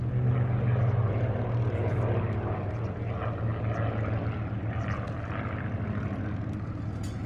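Two Hawker biplanes, a Fury Mk I and a Nimrod Mk II, flying past together, their Rolls-Royce Kestrel V12 piston engines and propellers running with a steady drone. The sound grows slightly fainter in the second half.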